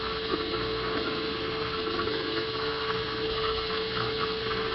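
Steady faint background hum with an even hiss and one constant tone, with no distinct events: room tone.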